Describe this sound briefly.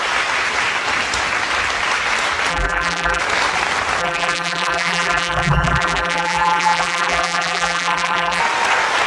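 Large lecture-hall audience applauding: steady, sustained clapping.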